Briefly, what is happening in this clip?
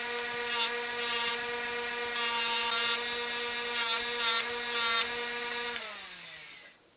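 Bench grinder motor starting up and running with a steady hum, as a workpiece is pressed to the spinning wheel in several short bursts of grinding.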